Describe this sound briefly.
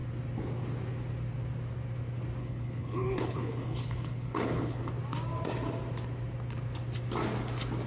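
Tennis ball struck back and forth by racquets during a singles rally.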